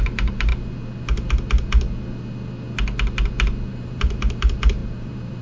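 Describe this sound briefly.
A Gateron Yellow linear mechanical keyboard switch, lubed with Krytox 205g0, pressed repeatedly on one key.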